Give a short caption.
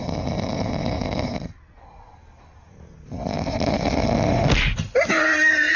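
A dog snoring in deep sleep.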